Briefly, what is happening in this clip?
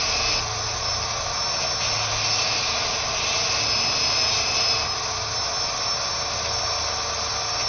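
Corded electric drill running steadily with a high whine while the cut end of a garage door spring is held against the spinning bit to grind off its sharp edges.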